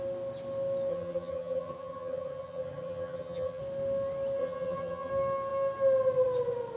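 Federal Signal Thunderbolt outdoor warning siren sounding a steady tone. About five and a half seconds in it begins to wind down, its pitch falling as the rotor slows.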